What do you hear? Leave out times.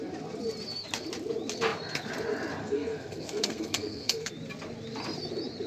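A flock of domestic pigeons cooing in a continuous, overlapping low chorus, with occasional sharp clicks.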